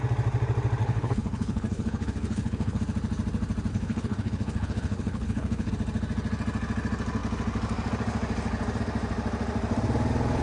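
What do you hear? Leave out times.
Yamaha Grizzly 700 ATV's single-cylinder four-stroke engine running steadily as it rides.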